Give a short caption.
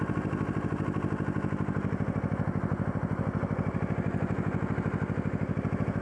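Sport motorcycle engine idling steadily at a standstill.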